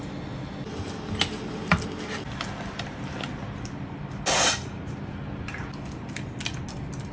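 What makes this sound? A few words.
spray bottle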